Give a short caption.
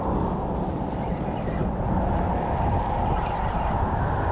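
Steady rumble of road traffic crossing the bridge.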